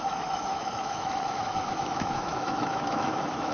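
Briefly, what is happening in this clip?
Merlin Monarch 16mm-scale live-steam locomotive running under steam with a train of wagons, a steady hissing, humming mechanical sound with a high steady tone.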